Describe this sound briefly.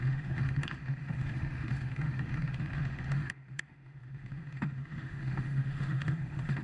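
Engine of a vehicle running steadily with a constant hum while riding over sand.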